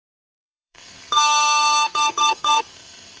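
Computer BIOS power-on self-test beep code, heavily processed into a loud chord of several tones: one long beep followed by three short beeps. A low hum comes up about half a second in, and the long beep starts again at the very end.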